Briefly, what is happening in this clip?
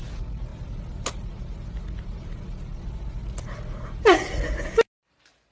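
A kitten's short, loud mew whose pitch falls, over a steady low rumble of handling noise on a phone microphone with a couple of faint clicks.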